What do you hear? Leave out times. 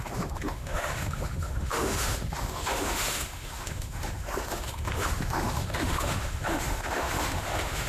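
Water splashing as a swimmer kicks and strokes alongside an outrigger boat.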